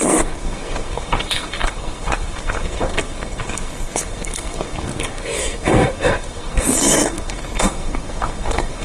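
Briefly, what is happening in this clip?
A person eating hot spicy noodle soup, close-miked: wet chewing and small mouth clicks throughout, broken by several short, louder slurps of noodles.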